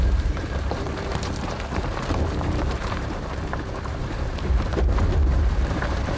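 A car rolling off the road onto a dirt and gravel shoulder: tyres crunching over loose ground under a deep rumble, starting suddenly and swelling twice.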